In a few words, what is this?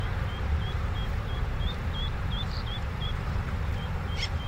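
bird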